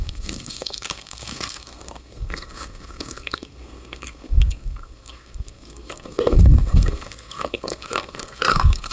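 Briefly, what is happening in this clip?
Close-miked chewing and crunching of dahi papdi chaat, crisp papdi in yogurt and chutney.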